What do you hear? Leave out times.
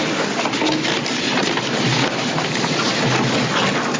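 Paper of a letter exhibit rustling and being handled close to a microphone, a continuous crackly rustle with many small clicks and no speech.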